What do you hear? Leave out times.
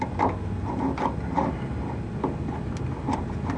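Metal clinks and knocks as a socket on an extension is worked onto the stud of a steel fuel tank strap. About a dozen short, irregular knocks.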